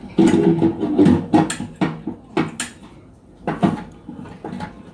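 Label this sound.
magnetron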